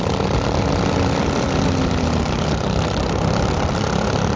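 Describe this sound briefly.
Minibike's small engine running steadily. Its pitch rises and falls gently with the throttle.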